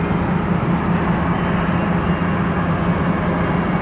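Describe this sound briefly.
Small tractor engine running steadily while driving, a constant low drone under a wide rushing noise.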